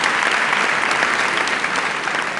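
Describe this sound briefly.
Audience and orchestra applauding steadily after a concert performance.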